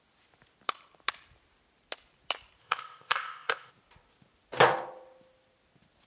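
Split firewood being handled at a chopping block: about seven sharp wooden knocks in quick succession, then one loud clunk with a short ringing tail about four and a half seconds in as the pieces are tossed down.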